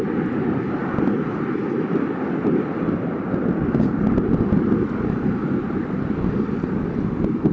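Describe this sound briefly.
Twin GE CF6-80C2 turbofans of a Boeing 767-300 freighter at takeoff thrust during the climb-out.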